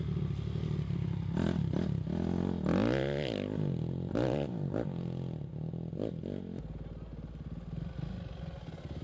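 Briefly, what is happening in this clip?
Off-road dirt bike engines revving up and down as the bikes ride past on a dirt course, several times over, with the sound changing abruptly between passes.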